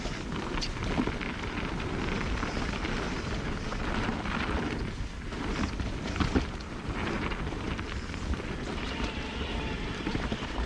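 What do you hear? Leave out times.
Mountain bike riding down a dirt singletrack: a steady rush of tyre and wind noise on the camera microphone.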